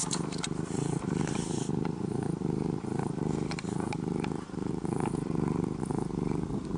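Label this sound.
cat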